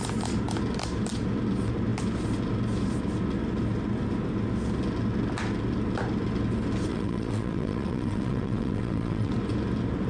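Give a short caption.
A steady low hum and rumble, with a few faint clicks scattered through it.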